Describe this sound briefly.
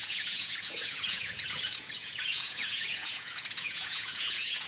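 A flock of budgerigars chattering: many birds chirping and warbling at once in a dense, continuous twitter.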